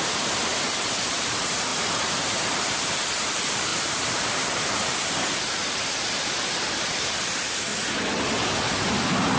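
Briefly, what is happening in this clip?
Steady roar of wind across the microphone on a carrier flight deck, mixed with the noise of running jet engines and a faint high turbine whine in places.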